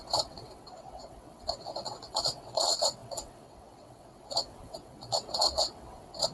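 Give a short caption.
Megaminx puzzle being turned fast by hand: its plastic faces clicking and clacking in quick runs of turns separated by short pauses.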